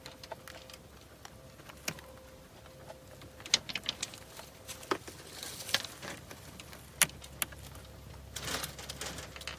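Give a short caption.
Three-week-old rabbits chewing feed pellets from a metal feeder: faint, irregular small clicks and crunches.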